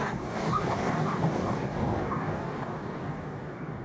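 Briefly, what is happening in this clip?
A Class 66 diesel-electric freight locomotive with a two-stroke V12 EMD engine works hard under acceleration.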